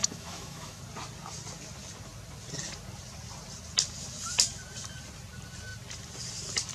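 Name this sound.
ambience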